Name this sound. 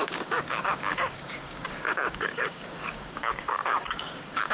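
animal calls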